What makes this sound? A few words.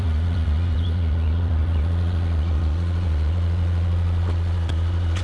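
truck engine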